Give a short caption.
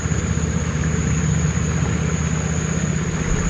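A small engine idling steadily with an even low throb, under a continuous high-pitched insect drone.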